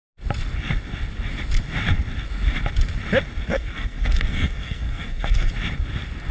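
Wind and motion noise on a chest-mounted GoPro during skijoring: a steady low rumble with scattered knocks, starting abruptly a moment in, with two short rising squeaks about three and a half seconds in.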